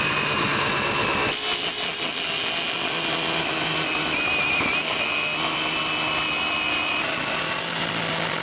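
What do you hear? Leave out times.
KM Grand KMC2040 8-inch cordless chainsaw running under load, its chain biting into the side of a log to cut a groove.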